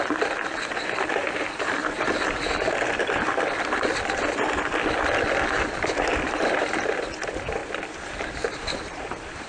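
Bicycle tyres rolling over a rough dirt and grass track, with crackling, small clicks and rattles from the bike, picked up by a camera mounted on the handlebar. Louder through the middle, easing off near the end.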